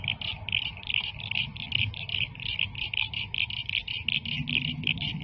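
Crickets chirping in a steady, even rhythm of about five short high chirps a second. A low hum rises faintly beneath them from about four seconds in.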